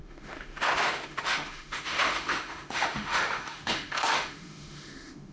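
Half a dozen short scratchy strikes over about four seconds, as someone strikes for a flame to light a candle.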